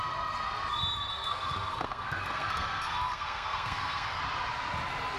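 Volleyball gym din: crowd noise, sneakers squeaking on the court floor and balls thudding, with one sharp hit about two seconds in.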